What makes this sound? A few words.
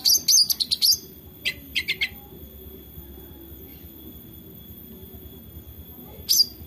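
shrike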